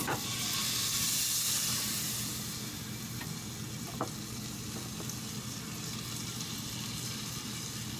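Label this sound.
frying pan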